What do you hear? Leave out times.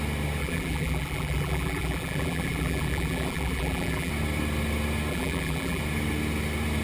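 Cessna 172 Skyhawk's piston engine and propeller droning steadily, heard from inside the cockpit.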